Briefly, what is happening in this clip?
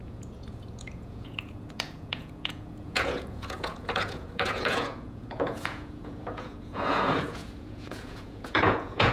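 Kitchen food-preparation sounds: runs of quick knocks and clicks from utensils on a work surface, in several clusters with quiet pauses between.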